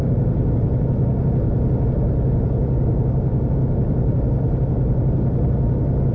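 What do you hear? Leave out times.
Vehicle engine and tyre road noise at steady freeway speed: a constant low drone that holds unchanged throughout.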